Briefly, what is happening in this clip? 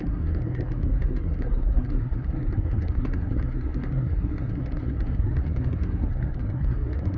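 Steady rumble of road noise inside a car cruising on a motorway.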